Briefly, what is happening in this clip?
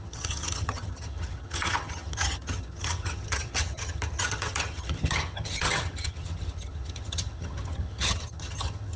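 Thin poplar veneer being cut and trimmed to fit: an irregular run of short, sharp snips and cracks, with the veneer handled against the table top. A steady low hum sits underneath.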